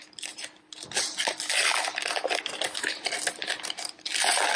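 Foil wrapper of a Topps baseball card pack crinkling and being torn open by hand. It starts about a second in as dense crackling and has a louder tearing burst near the end.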